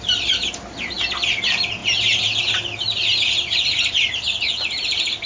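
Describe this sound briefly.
A flock of young Brahma chicks peeping, many short high chirps overlapping without a break.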